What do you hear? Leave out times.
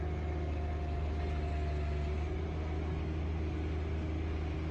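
John Deere 1025R compact tractor's three-cylinder diesel engine running steadily, with a thin whine over its low hum.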